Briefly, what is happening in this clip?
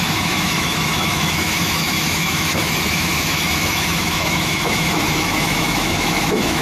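Horizontal log band saw mill running steadily, its motor and band blade giving a constant mechanical drone with a faint high whine. A few light knocks sound over it.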